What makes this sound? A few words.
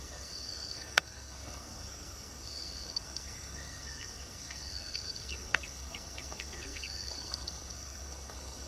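birds and insects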